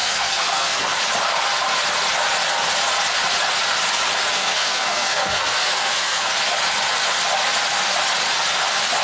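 Steady sizzling hiss of food frying: chicken in a countertop deep fryer and battered bread on an electric griddle. A faint soft knock about five and a half seconds in.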